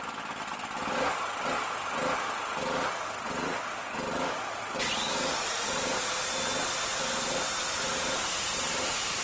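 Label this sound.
generator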